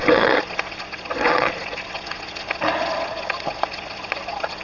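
Underwater water noise from a camera moving just below the surface: a swish of water and bubbles at the start, another about one and a half seconds in, and a smaller one near three seconds, over a faint crackle.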